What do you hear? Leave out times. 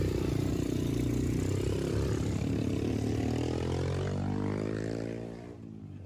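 Motor vehicle engines on a steep, rutted dirt climb: a motorcycle passes close while an MPV climbs under load.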